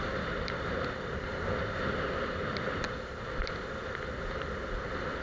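Steady rush of wind and water as a kiteboard skims over choppy sea, with a few sharp ticks, the loudest about three and a half seconds in.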